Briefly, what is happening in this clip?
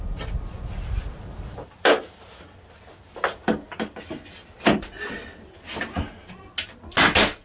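Pneumatic brad nailer firing nails into door casing trim.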